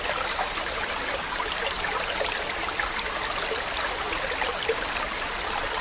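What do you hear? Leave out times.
A stream running steadily, its water making a constant fine babble.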